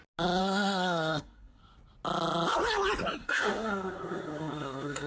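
Dog growling: a growl of about a second, then after a short pause a longer growl of about three seconds that slides down in pitch as it ends.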